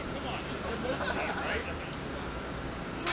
vancouver - west cordova street - broom, construction, traffic
a streetworker cleaning the street with a broom, traffic passing by, in the distance a heavy street construction going on
soundmap international
social ambiences/ listen to the people - in & outdoor nearfield recordings